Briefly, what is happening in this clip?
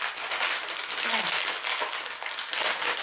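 Plastic snack bag of baked crisps being torn open and crinkled.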